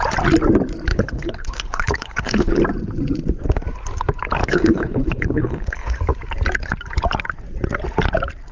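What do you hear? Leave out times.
Sea water sloshing, gurgling and splashing around a waterproof action camera held at the surface and dipping underwater, with many small crackles and a low rumble.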